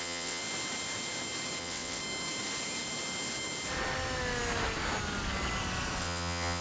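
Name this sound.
RC airplane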